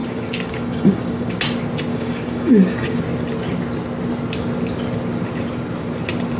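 Close-up eating sounds of someone chewing fried chicken and licking her fingers: scattered wet mouth clicks and lip smacks, the sharpest about one and a half seconds in, over a steady low hum.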